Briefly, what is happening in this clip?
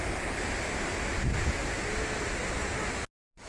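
Steady rushing of a large, high-volume waterfall.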